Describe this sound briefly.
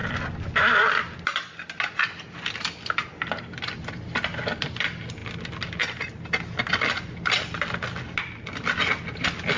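Braided steel supply lines of a Glacier Bay kitchen faucet and its metal escutcheon plate being handled, giving an irregular string of light metallic clicks and rattles.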